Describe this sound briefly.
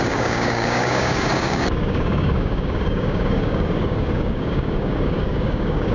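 A go-kart's small petrol engine heard from on board at full loudness, its pitch rising and falling as the kart accelerates and brakes around the track.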